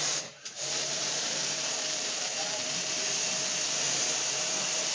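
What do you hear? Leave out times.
Electric jet pump (portable pressure washer) running while its spray gun jets water onto the indoor unit of a split air conditioner: a steady motor hum under a hiss of spray.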